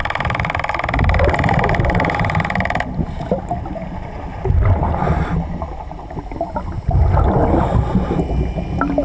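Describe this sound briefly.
Muffled underwater sound on a diver's camera: irregular low rushing and sloshing of water against the housing.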